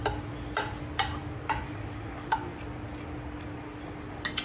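A person eating: a handful of soft, irregular clicks from chewing and a wooden spoon, over a faint steady hum.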